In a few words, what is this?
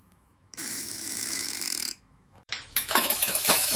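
cat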